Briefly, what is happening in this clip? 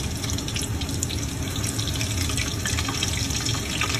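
Shami kababs shallow-frying in hot oil in a cast-iron skillet: a steady sizzle with fine crackling.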